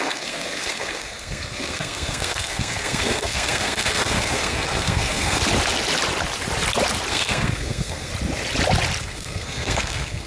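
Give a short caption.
Small wind-driven waves lapping and splashing over shallow pebbles at a lake's edge, with wind.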